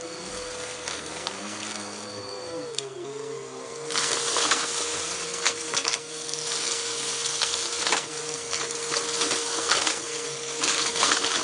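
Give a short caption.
Bissell bagless upright vacuum cleaner running on carpet, its motor a steady whine that dips briefly in pitch now and then.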